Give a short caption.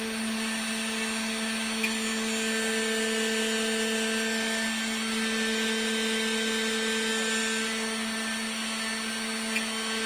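Homemade CNC router running.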